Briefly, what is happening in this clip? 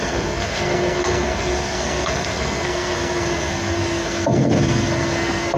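Hand work under a lifted van's transmission during a clutch job: scattered sharp metal clanks and knocks of tools and parts over a steady workshop hum.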